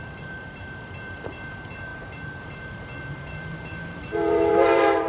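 Approaching passenger train sounding its air horn once, about four seconds in: a loud chord of several notes held for about a second, then fading. Before it, a low steady background rumble with a faint high ringing tone.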